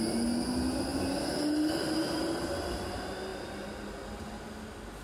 Sound effects > Vehicles
tram rain 17
motor, rain